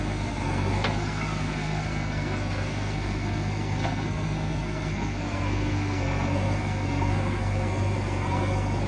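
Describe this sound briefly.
JCB 3DX backhoe loader's diesel engine running steadily while the backhoe digs, swings and dumps soil, its note shifting slightly with the hydraulic work.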